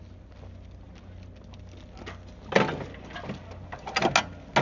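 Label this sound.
howitzer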